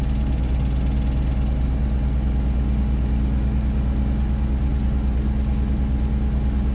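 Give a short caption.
Tadano 180G-5 all-terrain crane's engine running steadily, with a deep drone, heard from inside the operator's cab.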